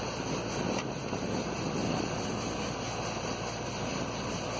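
Borewell drilling rig running steadily, its air-driven drilling blowing wet cuttings and water out of the borehole in a loud, even noise.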